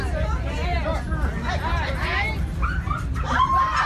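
Passengers talking and exclaiming over one another in a railway coach, with a high rising cry about two seconds in, over a steady low rumble.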